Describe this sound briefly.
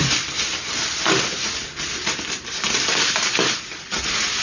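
Bubble wrap and plastic wrapping crinkling and crackling, with many small clicks, as a wrapped bundle of comic books is pulled open by hand.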